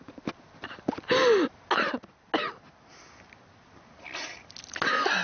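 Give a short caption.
A girl coughing and clearing her throat in short, harsh bursts, choking on the dry cinnamon powder from the cinnamon challenge.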